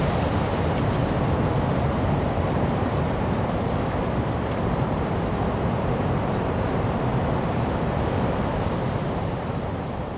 小長城, Lüdao Township - the wind and the waves
Forest, the wind, Sound of the waves
Zoom H2n MS +XY
Lyudao Township, Taitung County, Taiwan, 30 October 2014, 16:19